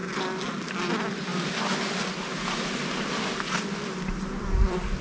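Honeybees buzzing at an open hive, a steady, fairly faint hum. A low rumble comes in near the end.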